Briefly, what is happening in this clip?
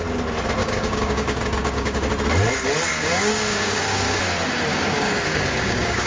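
2002 Arctic Cat ZR 600 EFI snowmobile's two-stroke twin running, revved up and back down several times.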